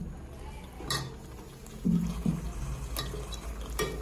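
A cooking pot of lentils and spice masala being stirred, with a few sharp clinks of the spoon against the pot and a couple of soft thuds.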